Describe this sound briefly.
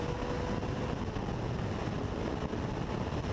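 Motorcycle engine running at highway speed, its note slowly rising and falling in pitch with the throttle, under a heavy rush of wind on the microphone.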